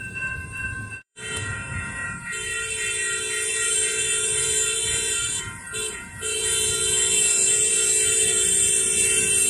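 Air horn of an approaching rail vehicle sounding a long steady blast, a short toot about six seconds in, then another long blast that stops near the end.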